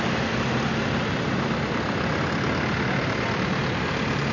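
Cummins diesel engine of a Ram pulling truck running flat out under load as it pulls a weight-transfer sled, a steady unbroken drone.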